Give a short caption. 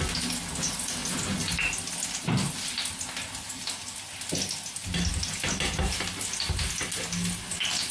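Banana chunks sizzling in hot oil in a frying pan, with short clicks and knocks as tongs add and turn the pieces against the pan.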